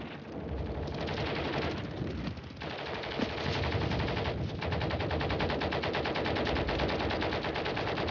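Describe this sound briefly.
Long stretches of rapid machine-gun fire, crackling without let-up.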